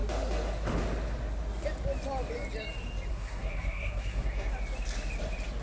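Outdoor ambience of distant voices over a steady low rumble, with a bird chirping in short high notes for a few seconds from about halfway in.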